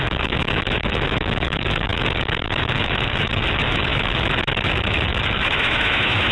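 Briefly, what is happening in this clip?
Loud rush of freefall wind on a helmet-mounted camera's microphone.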